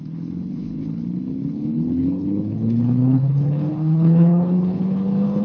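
Recording of a 2014 Ford Fiesta ST's 1.6-litre turbocharged four-cylinder accelerating at wide-open throttle, played back in the room: the engine note climbs steadily in pitch, dips once about three and a half seconds in, climbs again and cuts off abruptly at the end.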